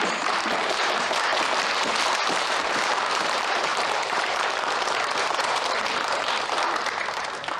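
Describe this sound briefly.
Audience applauding loudly and steadily in a large hall, dying away in the last moment.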